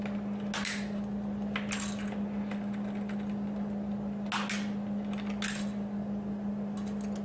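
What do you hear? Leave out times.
Plastic computer keyboard keys clicking and clacking as an eclectus parrot pecks and pries at them with its beak: a run of small ticks.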